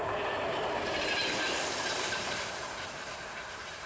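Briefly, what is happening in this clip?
MÁV class M62 diesel locomotive passing.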